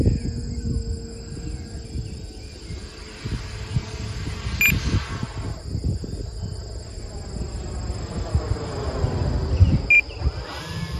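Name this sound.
RC airplane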